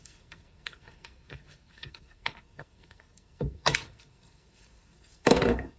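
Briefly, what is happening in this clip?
Small metal parts of an angle grinder's gear head being handled and set down on a workbench during disassembly: a few sharp knocks.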